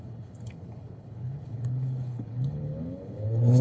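Car engine running while driving, its pitch climbing over the last second or so as the car accelerates.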